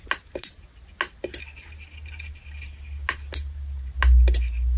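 Meross MSS510 smart light switch being pressed, its paddle button and on-board relay clicking: four pairs of sharp clicks, with a low hum coming up in the second half. The switch is responding again after its open 1N4007 power-supply diode was replaced.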